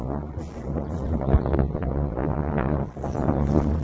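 Wind buffeting the microphone: an uneven rumbling rush that gusts up and down.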